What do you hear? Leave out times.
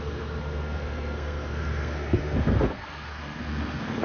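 A 1980 Lennox HS9 central air conditioner's outdoor condensing unit running with a steady low hum.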